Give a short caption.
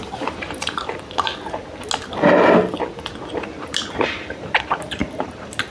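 A person eating mutton curry with roti, rice and salad.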